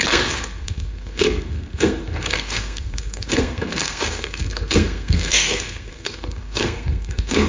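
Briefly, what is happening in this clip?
Hands squishing, poking and stretching glossy blue slime studded with small beads, giving dense sticky crackling and popping.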